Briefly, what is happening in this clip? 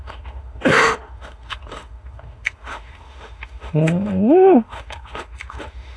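A person chewing and crunching food.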